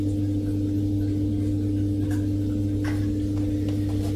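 Steady low electrical hum from aquarium equipment running in the cabinet, with a few faint, scattered ticks.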